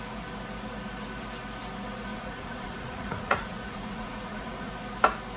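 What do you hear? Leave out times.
A few short knocks of a knife and raw chicken against a wooden cutting board while breast meat is cut from the carcass.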